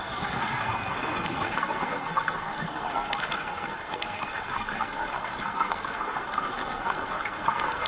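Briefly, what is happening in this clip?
Underwater sound of a scuba dive heard through a camera housing: a steady bubbling, crackling hiss with scattered clicks.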